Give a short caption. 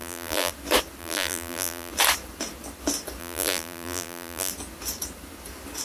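Close-miked chewing of a mouthful of fried fish with sambal matah.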